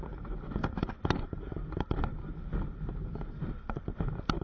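Heritage train running: a steady low rumble with irregular sharp clacks and knocks, the loudest about a second in.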